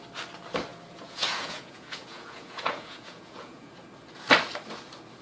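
Pages of a paperback activity journal being leafed through: a few short paper rustles and taps, the loudest about four and a half seconds in.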